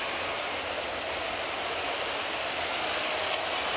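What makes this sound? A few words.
toy train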